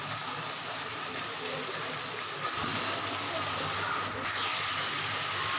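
Vegetables sizzling in hot oil in an aluminium kadai: a steady hiss, with a single knock about three seconds in.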